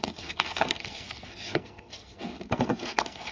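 Pages of a CD album's glossy photo book being handled and turned by hand: a run of paper rustles with many small clicks and taps, busiest about two and a half seconds in.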